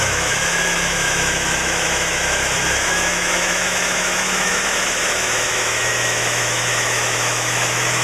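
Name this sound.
jigsaw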